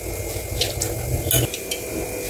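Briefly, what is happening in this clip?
Rice being dropped and spread by hand in a stone aattukallu grinder, with scattered light taps and a few sharp clinks.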